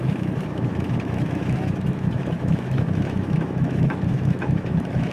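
A schooner's engine running steadily under way, a continuous low hum.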